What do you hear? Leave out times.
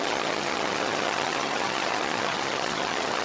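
Steady rush of a fast-flowing river running over rocks in shallow riffles.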